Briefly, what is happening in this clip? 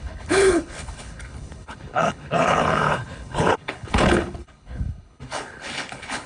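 A person groaning and growling in imitation of a zombie, in short rough bursts.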